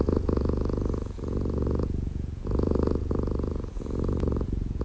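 Domestic cat purring close up, a steady low rattling purr that breaks briefly about every second as it switches between breathing in and breathing out.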